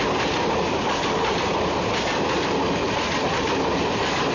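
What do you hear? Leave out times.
Indian Railways ICF passenger coaches of an express train passing close by at speed: a loud, steady rumble with the clatter of wheels over rail joints.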